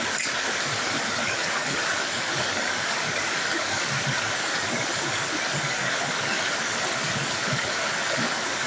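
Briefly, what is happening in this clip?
Small stream cascading over rocks, a steady rushing of water.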